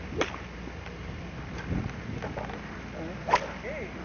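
Two sharp clicks of golf clubs striking balls on a driving range, the second, about three and a half seconds in, the louder.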